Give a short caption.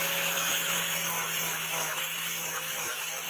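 Electric angle grinder with a sanding disc running at speed as it sands a small hardwood block: a steady motor whine over a low hum.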